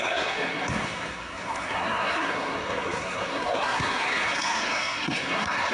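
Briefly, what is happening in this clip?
Basketball dribbled and bouncing on a hard court in a large covered hall, with scattered knocks of the ball and footsteps.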